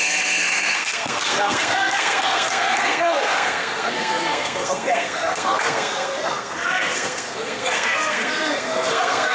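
Gymnasium scoreboard buzzer sounding for about a second and cutting off sharply, marking the end of a wrestling period. Crowd chatter and shouts fill the hall throughout.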